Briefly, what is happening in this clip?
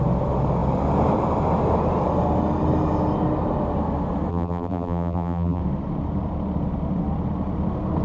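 Kubota SVL90-2 compact track loader working dirt: its diesel engine runs steadily and rises and falls in pitch as it drives back and forth pushing soil, over a constant low diesel hum.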